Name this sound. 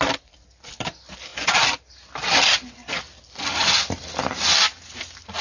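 hoe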